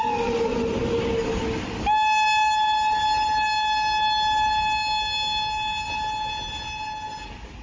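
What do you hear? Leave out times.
Train horn sounding as a train passes.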